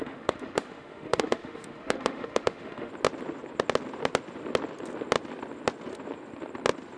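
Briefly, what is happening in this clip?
Fireworks display: many sharp bangs and pops in quick succession over a continuous rumble.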